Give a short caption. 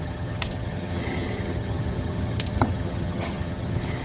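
Tahitian pearls clicking against each other as they are rolled between the fingers: a few separate clicks.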